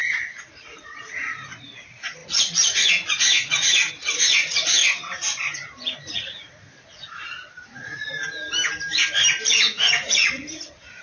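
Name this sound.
myna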